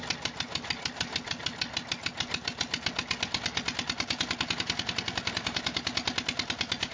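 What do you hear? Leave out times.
Vintage single-cylinder stationary engines running, their exhaust giving a fast, even beat.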